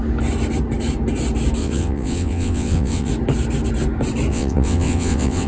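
Graphite pencil scratching across drawing paper in quick, irregular sketching strokes.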